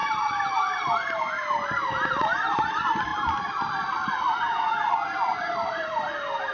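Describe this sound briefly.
Several fire engine sirens sounding together.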